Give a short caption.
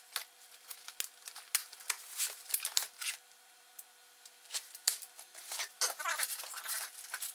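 Packing tape peeled off a cardboard box and the box flaps and contents handled: a quick run of crackles, rustles and cardboard clicks.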